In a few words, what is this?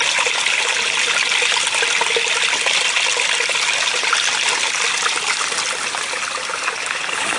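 stream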